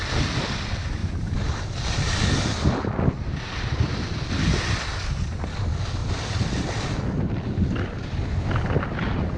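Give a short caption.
Wind rushing over the microphone of a skier's camera during a downhill run, with the hiss of skis scraping over packed snow swelling and fading with each turn.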